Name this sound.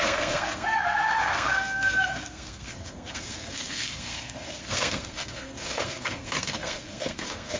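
rooster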